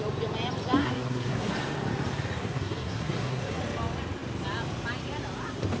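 Steady hum of street traffic and motorbike engines, with faint voices talking in the background.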